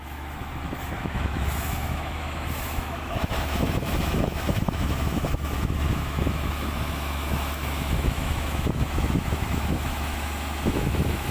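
New Holland combine harvester running steadily: a constant deep engine hum under irregular rattling and clatter from its machinery.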